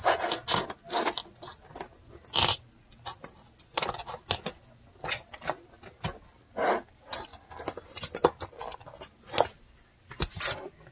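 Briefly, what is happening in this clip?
Kittens batting and biting plastic coin flips and clear acrylic coin stands: irregular light plastic clicks, taps and scratchy rustles, with a few sharper clacks scattered through.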